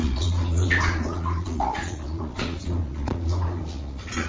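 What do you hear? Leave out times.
Water dripping and splashing into a plastic basin from a wet baby monkey lifted out of its bath, the drips thinning out and getting fainter.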